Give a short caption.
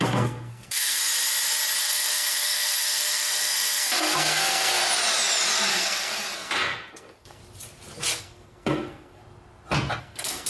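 Portable band saw cutting through a metal exhaust pipe.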